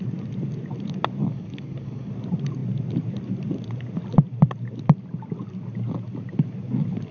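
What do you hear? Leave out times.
Water heard by a submerged microphone while snorkeling: a muffled low rumble with scattered sharp clicks.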